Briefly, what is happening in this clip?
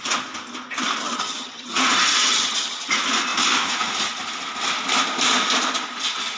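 Metal roll-up shutter rattling as its corrugated slats are handled and rolled during installation: a clattery scrape with many sharp clicks.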